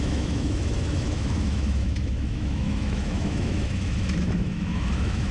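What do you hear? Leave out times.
Harley-Davidson Road King's 45-degree V-twin engine running at road speed, mixed with steady wind rush and tyre noise on the fork-mounted camera.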